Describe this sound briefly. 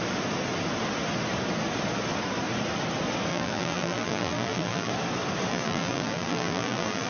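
Floodwater of a swollen river rushing, a loud, steady, unbroken noise.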